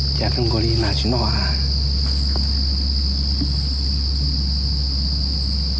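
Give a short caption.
Steady high-pitched insect chorus of crickets and the like, running evenly over a low steady hum.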